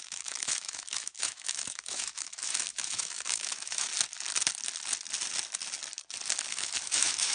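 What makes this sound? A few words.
crinkling material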